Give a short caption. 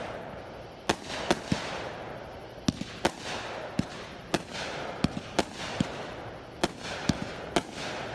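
Fireworks display.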